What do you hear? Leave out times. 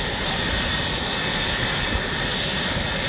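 Dassault Mirage F1's Atar turbojet running as the fighter taxis, a steady jet roar with a high, multi-toned whine.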